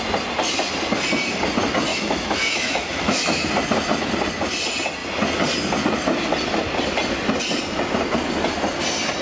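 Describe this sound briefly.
Freight train of loaded container flatcars rolling steadily past, the wheels clicking over the rail joints in a continuous clickety-clack.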